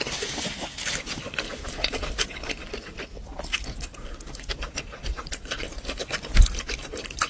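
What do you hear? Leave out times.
Close-miked eating.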